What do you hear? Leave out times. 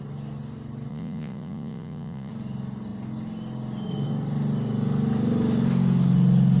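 Motorcycle engine passing close by.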